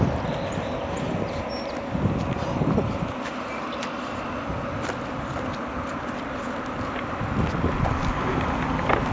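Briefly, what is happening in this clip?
Road traffic.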